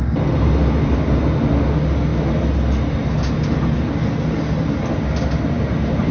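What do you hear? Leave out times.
Inside the passenger saloon of a ScotRail Class 385 (Hitachi AT200) electric multiple unit running at speed: a steady low rumble from the train, with scattered light clicks.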